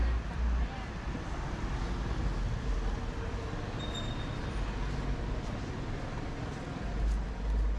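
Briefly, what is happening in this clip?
City street ambience: steady road traffic from passing cars, with indistinct voices of passers-by.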